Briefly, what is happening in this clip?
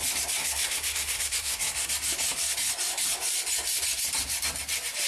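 A belt grinder running briefly.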